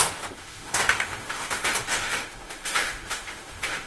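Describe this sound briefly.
Stiga rod hockey game in fast play: an irregular clatter of sharp clicks and knocks as the control rods are pushed, pulled and spun and the plastic players strike the puck.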